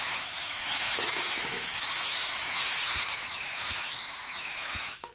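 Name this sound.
spray can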